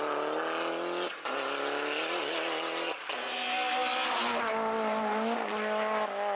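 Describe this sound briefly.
Rally cars driven hard one after another, their engines revving and rising and falling in pitch through gear changes and on and off the throttle, quieter for a moment between cars.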